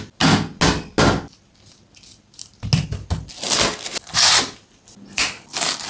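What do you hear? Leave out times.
A string of short taps, clinks and brushing sounds from a spoon against a ceramic bowl as spice powders and rice flour are added and mixed.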